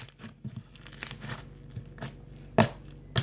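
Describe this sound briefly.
Soft, stretchy jelly slime squished, folded and pulled apart by hand, giving irregular sticky pops, clicks and crackles.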